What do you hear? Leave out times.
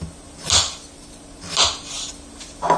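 Kitchen knife cutting peeled raw potatoes on a bamboo cutting board.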